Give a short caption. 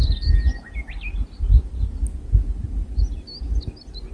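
Birds chirping and twittering in quick, varied phrases, over an uneven low rumble.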